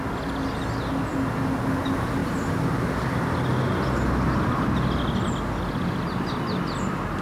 The Drive
Bright sunshine dazzles and
out of the wind
warms
Blue tits explore the nest box
that hangs in the elder
Bang thud tinkle
builders come and go
and windchimes